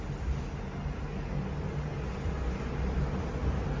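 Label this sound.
monkey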